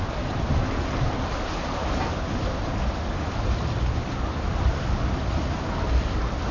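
Passenger river boat under way: a steady low rumble of the boat running through the water, with wind buffeting the microphone in gusts.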